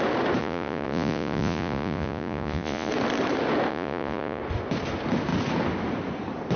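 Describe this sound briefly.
Aerial firework shells bursting in a dense, continuous barrage.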